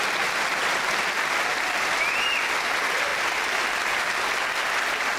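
Theatre audience applauding steadily after a punchline, with one short high note rising and falling about two seconds in.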